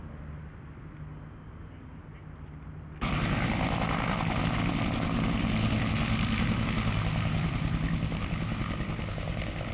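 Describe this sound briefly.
Firefighting helicopter flying overhead, its rotor chopping fast and even.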